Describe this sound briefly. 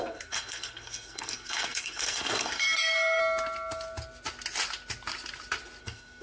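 Baking paper crinkling and rustling in irregular crackles as hands roll minced meat up in it on a countertop.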